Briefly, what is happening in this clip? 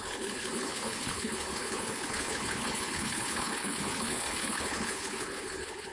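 The Bedford 300 cubic inch petrol engine of a 1976 SB3 bus idling steadily, heard up close.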